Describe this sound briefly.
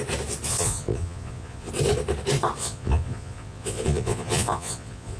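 Kitchen knife slicing through an aubergine onto a wooden chopping board.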